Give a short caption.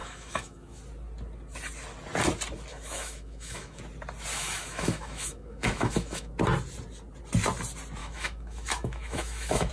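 Sketchbook pages being handled and turned by hand.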